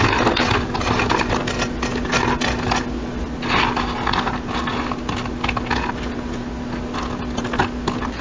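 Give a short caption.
Dry bread cubes scraping and clicking as they are turned in a nonstick frying pan.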